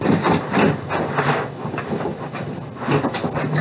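Scattered handling and movement noises: clothes being rustled and handled and footsteps, with a few soft knocks near the start and light clicks near the end.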